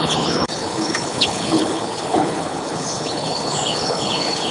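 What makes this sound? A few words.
bird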